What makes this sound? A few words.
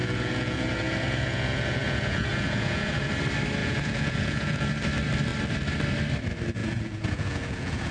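outboard motor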